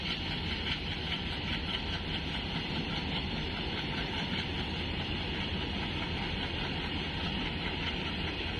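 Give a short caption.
Covered goods wagons of a freight train rolling past close by.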